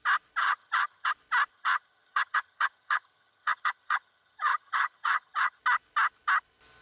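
Slate friction turkey call scratched with a wooden peg striker, making hen-turkey calls. A run of evenly spaced notes, about three a second, then a few quicker, shorter notes, then another even run of about seven notes.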